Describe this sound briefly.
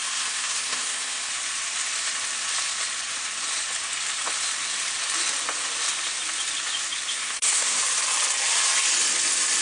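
Sliced green vegetables and meat frying with a steady sizzle in a black iron wok over a wood fire.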